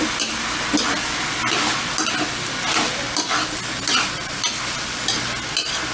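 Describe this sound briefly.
Shredded cabbage stir-frying in a wok.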